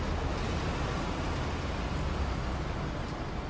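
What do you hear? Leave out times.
Steady outdoor traffic noise with a low rumble that swells briefly a few times.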